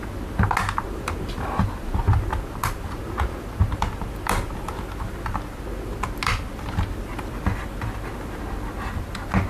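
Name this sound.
plastic casing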